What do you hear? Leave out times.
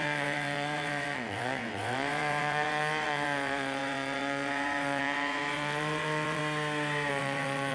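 Two-stroke petrol chainsaw running under load as it cuts through a large log, its engine note steady with the hiss of the chain in the wood.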